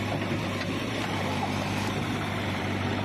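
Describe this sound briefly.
Heavy diesel engine of a working machine running steadily, its speed stepping up and down a few times.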